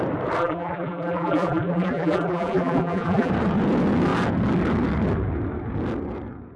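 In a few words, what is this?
aircraft engine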